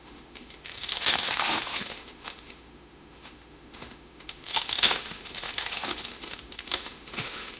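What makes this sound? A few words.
card pack wrapper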